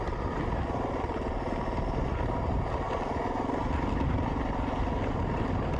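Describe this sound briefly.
Off-road motorcycle engine running at a steady riding pace, with the rumble of the bike travelling over rough dirt trail, picked up by a bike-mounted camera.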